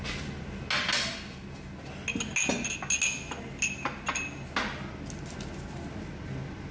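Dishes, cups and cutlery clinking at a breakfast buffet: about ten sharp clinks and knocks in the first five seconds, a few ringing briefly, over a steady low hum.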